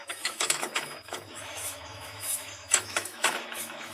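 A socket wrench ratcheting on the nut of a scooter's CVT clutch: a quick run of metallic clicks, then two more clicks near the end.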